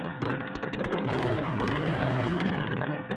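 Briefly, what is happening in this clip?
Mascletà firecrackers going off in a dense, unbroken barrage of loud bangs, far too quick to count, merging into one continuous din.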